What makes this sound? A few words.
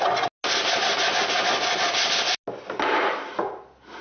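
hand plane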